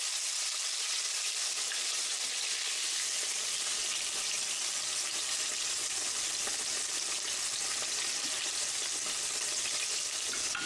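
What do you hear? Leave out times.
Starch-coated meat pieces deep-frying in hot oil in a wok.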